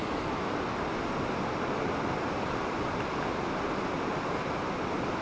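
Waterfall cascading over rock ledges into a pool: a steady, even rush of falling water.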